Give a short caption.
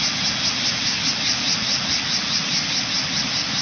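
Loud insect chorus.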